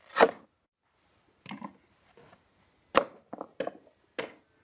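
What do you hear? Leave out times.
Curved machete chopping into a coconut palm frond stalk resting on a log.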